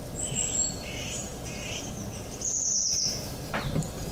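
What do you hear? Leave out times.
Recorded wild birds on a winter morning.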